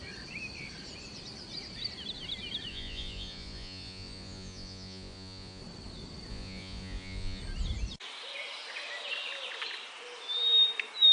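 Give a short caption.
Scattered bird chirps over a steady high-pitched tone, with two low rumbles.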